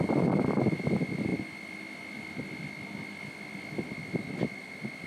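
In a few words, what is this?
wind alarm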